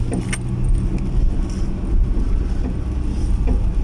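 Car driving, heard from inside the cabin: a steady low engine and road rumble, with a few light clinks near the start and again near the end.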